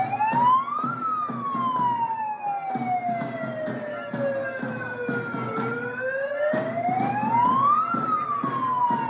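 A wailing siren, twice rising in pitch over about two seconds and then falling slowly over about four, with crowd noise beneath.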